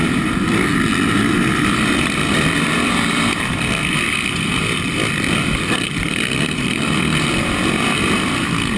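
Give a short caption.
Motocross motorcycle engines running hard at full race pace, the camera bike's own engine close up amid a pack of other bikes.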